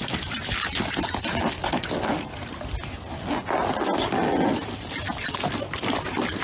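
A garden hose spraying a stream of water into an inflatable paddling pool, with continuous splashing and pattering as dogs play in the water and snap at the stream.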